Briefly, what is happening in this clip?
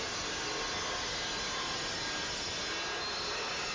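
Evolution S380 15-inch metal-cutting chop saw spinning up with a rising whine.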